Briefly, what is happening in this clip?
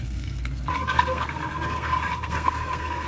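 An egg cracked into a glass jug and beaten fast with chopsticks, a rapid even clinking against the glass.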